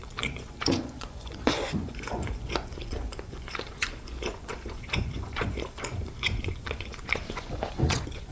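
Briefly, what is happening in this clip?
Close-miked chewing and biting of spicy tteokbokki, chewy rice cakes and fish cake, with many small, irregular mouth clicks throughout.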